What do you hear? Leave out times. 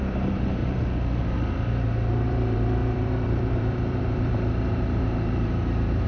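BMW R1200GS boxer-twin engine running under way.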